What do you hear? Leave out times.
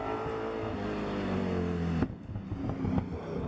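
Rally cars' engines revving hard in a series of short cuts, each one rising in pitch as the car accelerates and dropping at the gear changes.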